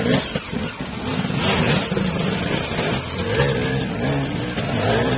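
Enduro motorcycle engines revving up and down in repeated bursts as the riders work their bikes over a log section.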